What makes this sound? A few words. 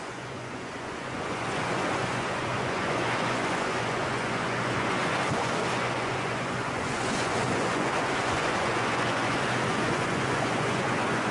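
noise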